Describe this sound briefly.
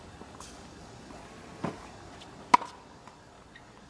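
Tennis balls bouncing on a hard court and being struck with a racket during forehand practice.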